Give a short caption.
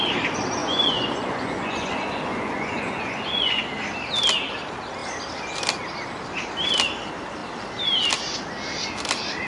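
Small birds chirping repeatedly over steady outdoor background noise.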